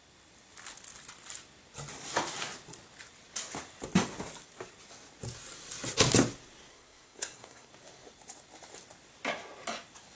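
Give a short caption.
Plastic packaging crinkling and rustling in irregular bursts as items are handled and pulled out of a cardboard box, with a few dull knocks as things are set down.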